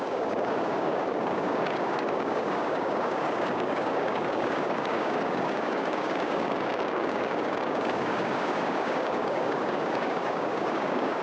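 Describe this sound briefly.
Strong mountain wind buffeting the microphone: a loud, steady rush that holds without a break.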